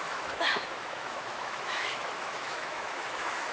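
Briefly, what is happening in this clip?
Shallow creek water running steadily over rocks and cobbles.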